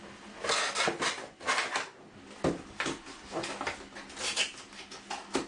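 Cardboard box and plastic packaging being handled: a string of irregular rustles, scrapes and light knocks.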